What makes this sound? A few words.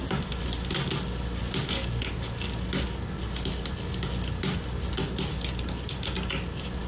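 clicking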